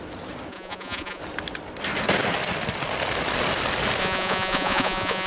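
A few sharp clicks and rattles from the transport truck's crates. About two seconds in, a dense, loud clatter of wingbeats starts as hundreds of racing pigeons burst out at release and take off together.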